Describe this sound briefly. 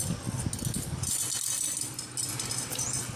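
Shell wind chime jingling and clinking irregularly in the breeze, in clusters of light high clicks, over a low rumble of wind.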